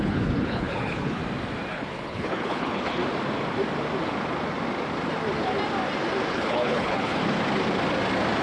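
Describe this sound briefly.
Street traffic noise: cars idling and passing on a busy road, with faint indistinct voices.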